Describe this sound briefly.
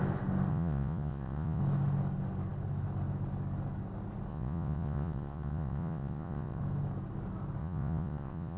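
A small canal cruiser's engine running steadily at cruising speed, a low even hum.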